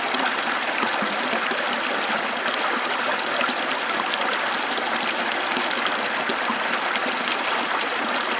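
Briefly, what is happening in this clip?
River water flowing: a steady, unbroken rush of running water, mostly in its higher splashing tones with almost no deep rumble.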